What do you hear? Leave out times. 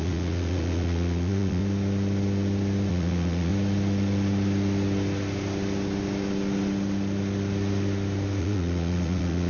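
Propeller aircraft engines and propellers droning steadily in cruise, heard from inside the cockpit.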